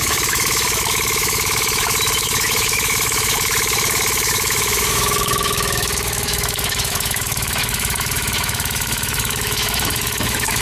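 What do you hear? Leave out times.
A small engine running steadily, driving a miniature juicer machine by a belt, with a thin steady whine over the low rumble and a few light clicks.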